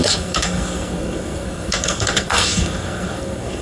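Keys being typed on an IBM PC AT keyboard to start a program: a couple of keystrokes about half a second in, then a quick run of several keystrokes about two seconds in.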